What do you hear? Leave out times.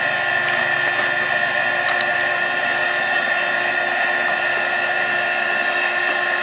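Small electric blower motor whining steadily, drawing air through a charcoal gasifier to get it burning and making gas. A few sharp clicks and clatters come from charcoal and the gasifier's metal lid being handled.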